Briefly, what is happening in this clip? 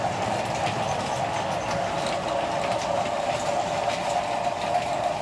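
American Flyer S-gauge Baldwin switcher with stock cars running on three-rail track: a steady hum with fast, light clicking of wheels over the rail joints.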